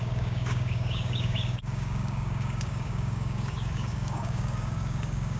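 Steady low hum of outdoor background noise, with a small bird giving three quick chirps about half a second in.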